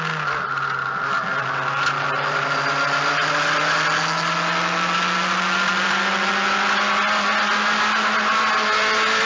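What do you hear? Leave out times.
Mazda MX-5 race car's four-cylinder engine heard from inside the cabin under acceleration.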